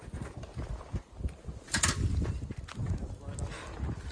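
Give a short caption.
Scattered knocks and clicks as green bamboo tubes are handled and stood up in a wood fire pit, over a low rumble.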